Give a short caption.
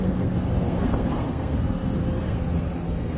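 Twin Suzuki 200 four-stroke outboard motors running steadily at trolling speed, a constant engine drone.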